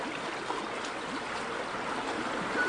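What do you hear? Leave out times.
Water from a glass tabletop fountain falling down the glass panel and splashing onto polished river rocks in the basin: a steady trickling splash that grows louder.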